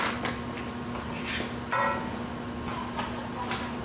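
A utensil clinking against a metal frying pan on the stove: a few scattered clinks, the loudest one ringing briefly about two seconds in.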